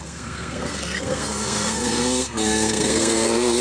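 Small youth motocross dirt bike engine of the 80–110cc class accelerating, its pitch climbing and growing louder. There is a brief break in the note about two and a half seconds in, then it pulls again at a higher, louder pitch, with another short drop at the very end: the rider is shifting gears or blipping the throttle.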